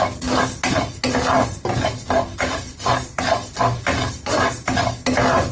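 Coriander seeds dry-roasting in a nonstick frying pan, stirred and scraped around with a spatula: quick rattling scrapes, about three strokes a second.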